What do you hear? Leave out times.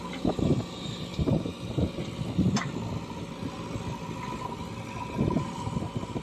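JCB 3DX backhoe loader's diesel engine running, with irregular low rumbling swells over its steady sound.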